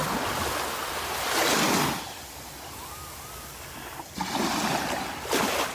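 Small Gulf waves washing up on a sandy beach, a steady hiss that swells twice, loudest about two seconds in and again near the end.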